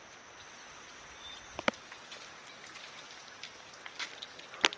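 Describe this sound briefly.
Steady rain falling.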